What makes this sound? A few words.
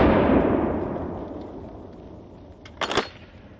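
shotgun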